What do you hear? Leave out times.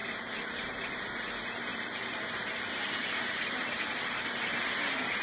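Steady rain falling, a continuous hiss.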